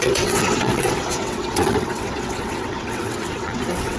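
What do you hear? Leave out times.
A metal spoon knocking and scraping against a stainless steel pot as chicken pieces are lifted out of gravy, about eight sharp clinks spread out, over the steady sound of the pot simmering on a gas stove.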